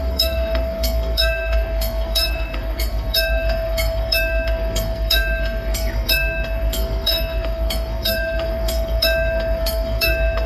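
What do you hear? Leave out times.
Diesel locomotive hauling a string of unpowered subway cars.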